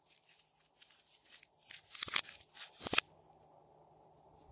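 Slime being squeezed and pulled in the hands, giving a run of sticky crackling and popping clicks. They grow loudest and thickest about two to three seconds in, then stop abruptly.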